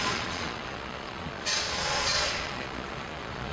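Street traffic rumble with three short hissing bursts, one at the start and two about one and a half seconds in, close together.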